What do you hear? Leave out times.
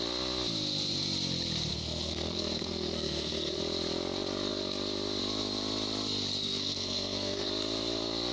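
Yamaha WR250 dirt bike's four-stroke single-cylinder engine being ridden hard off-road.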